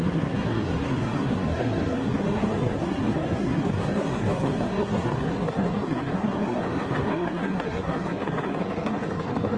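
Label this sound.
freight train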